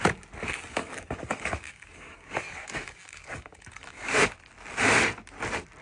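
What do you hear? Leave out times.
Cardboard shoebox being stamped and crushed under sneakers.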